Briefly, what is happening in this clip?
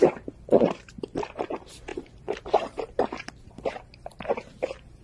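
A litter of American bully puppies suckling at their mother's teats: an irregular run of wet smacking and sucking clicks.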